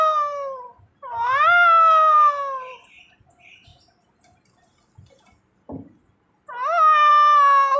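Recorded angry-cat meows played back to kittens: three long, drawn-out calls, each rising then falling in pitch. The first two come close together, and the third follows after a gap of several seconds.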